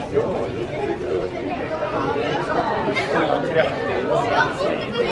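Many people talking at once: the steady babble of waiting passengers in an airport terminal gate area.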